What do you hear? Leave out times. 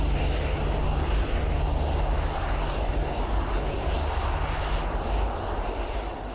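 F-35 Lightning II fighter's single jet engine running while the jet taxis.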